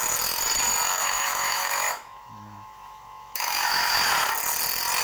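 Small Tiger bench grinder's wheel grinding the teeth of a sawmill band saw blade to sharpen it: a loud grinding hiss with high steady whines. The grinding breaks off about two seconds in, leaving the grinder spinning freely, and starts again about a second and a half later.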